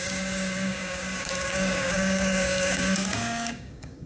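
Fujifilm Instax Mini 9's film-ejection motor whirring steadily as it drives the dark slide out of a freshly loaded film pack, then cutting off about three seconds in.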